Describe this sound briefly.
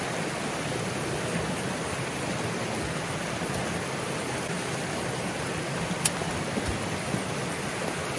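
Steady hiss of pouring rain and running water, broken a few times by short, sharp taps.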